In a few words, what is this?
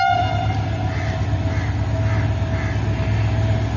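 train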